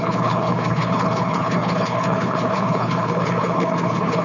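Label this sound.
drone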